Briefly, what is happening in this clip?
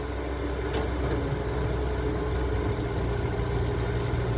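Diesel engines of a hydraulic excavator and a loaded dump truck running steadily during excavator loading.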